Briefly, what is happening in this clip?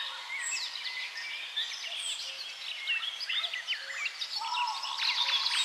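A chorus of songbirds singing.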